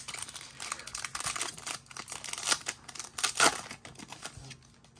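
The wrapper of a 2022 Topps baseball card pack being torn open by hand: dense crinkling and crackling, loudest about three and a half seconds in, then quieter as the cards are slid out.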